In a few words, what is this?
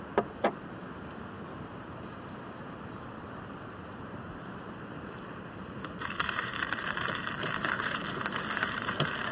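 coffee grinder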